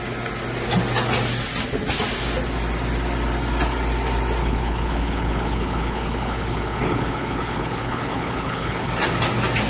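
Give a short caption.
Automatic L-bar sealer and heat-shrink tunnel packing machine running: a steady motor hum.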